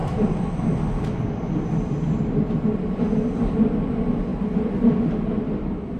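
A steady low rumbling noise that fades out near the end.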